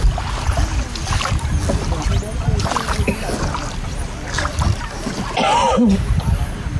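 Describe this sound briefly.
Small rowboat under way: faint, irregular oar strokes and knocks in the water.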